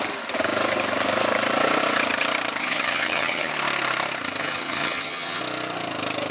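ATV engine running under load with its pitch rising and falling, while the wheels churn mud and water as the quad is stuck in a mud hole.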